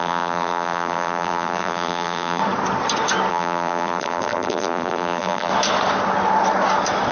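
Scattered small metallic clicks and taps of hand tools on the Briggs & Stratton engine's parts as the carburettor is put back on. A faint steady hum runs underneath.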